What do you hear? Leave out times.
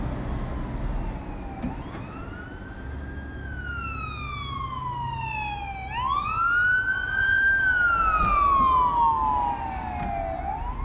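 Emergency vehicle siren wailing.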